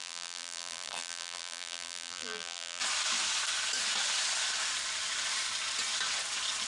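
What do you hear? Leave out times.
Marinated chicken pieces going into hot oil in an aluminium kadai.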